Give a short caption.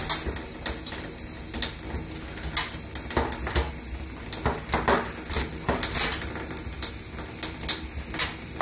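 Kitchen tap running onto a wet macaw and a stainless steel draining board, with irregular splashes, spatters and clicks on the steel.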